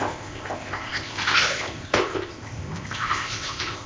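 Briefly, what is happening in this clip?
Hands splashing and swishing banana leaves in soapy water in a stainless steel sink.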